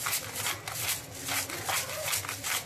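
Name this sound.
stirring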